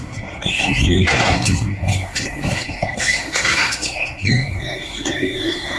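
Scrap metal clattering and crashing as an excavator's attachment works a scrap pile, the loudest crash about a second in and a dull thump near the middle. A steady high whine runs underneath.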